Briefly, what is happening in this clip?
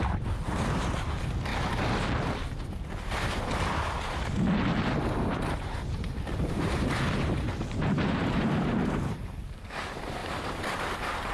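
Wind rumbling on an action camera's microphone at downhill speed, with Fischer RC4 WorldCup GS race skis scraping and hissing over hard-packed snow through a run of turns.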